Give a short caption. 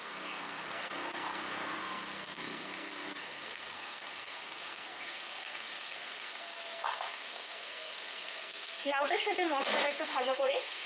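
Chopped bottle gourd frying with moong dal and spices in a non-stick pan, turned with a wooden spatula: a steady sizzle under the sounds of stirring.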